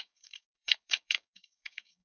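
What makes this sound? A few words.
toy fruit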